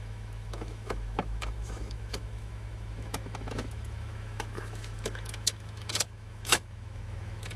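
Small metallic clicks and rattles of a Toyota Camry ignition lock cylinder and its key being handled and fitted back into the steering-column housing, the sharpest clicks between five and a half and six and a half seconds in. A steady low hum runs underneath.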